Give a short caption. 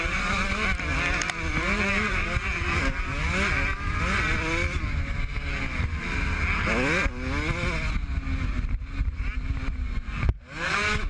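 Kawasaki KX125's two-stroke single-cylinder engine revving hard and falling off again and again as the rider works the throttle and shifts through the gears, with wind buffeting the microphone.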